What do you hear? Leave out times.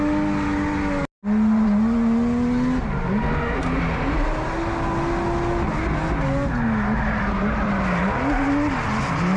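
Drift car's engine heard from inside the cabin, revving up and down over and over as it slides through corners in tandem behind another car, with tyre squeal.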